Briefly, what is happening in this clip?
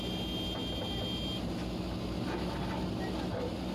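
JCB 3DX backhoe loaders' diesel engines running steadily as the backhoes dig.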